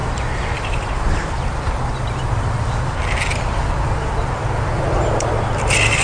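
Steady low rumble of wind on the microphone with a bird calling once about three seconds in. Near the end, a rapid rattling whir as the small spinning reel is cranked to retrieve the line.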